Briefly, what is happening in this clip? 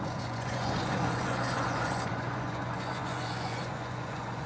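Horizontal band sawmill running steadily as its blade cuts through a mahogany log.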